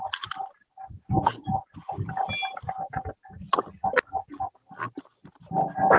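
Indistinct, choppy voice over a video-call connection, breaking up into short fragments with brief dropouts in between.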